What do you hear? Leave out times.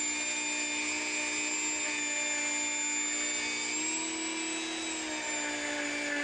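A handheld electric rotary tool runs at high speed against an aluminium piston crown, cleaning it. It gives a steady whine that dips and recovers in pitch now and then, with bursts of scratchier noise where the bit rubs the metal.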